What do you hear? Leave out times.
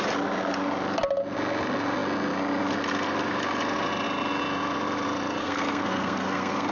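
Magimix food processor running steadily with a constant motor hum, its slicing disc shredding red cabbage pushed down the feed tube.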